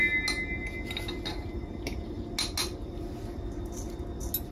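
Light metallic clinks and taps of a spoon against a stainless steel bowl while cumin powder is measured and sprinkled over chicken: a ringing clink fades in the first second, then two small taps near the middle and a few quick clicks near the end.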